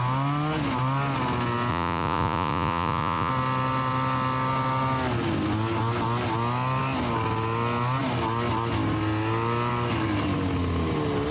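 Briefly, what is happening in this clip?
Roll-O-Flex 440 snowmobile's two-stroke engine running under way.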